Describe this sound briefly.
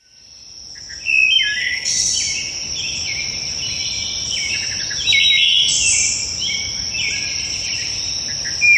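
Birds singing in short, varied phrases over a steady, high-pitched insect trill, with a faint low hum underneath.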